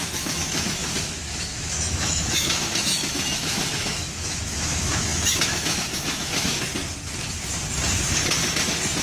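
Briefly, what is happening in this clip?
Covered hopper cars of a freight train rolling past, with a steady rumble and hiss of steel wheels on the rails.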